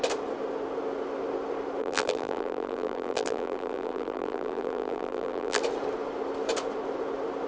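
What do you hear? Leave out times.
Old-film noise effect: a steady low hum and hiss, with about eleven sharp pops scattered at random like dust and scratches on a worn film soundtrack.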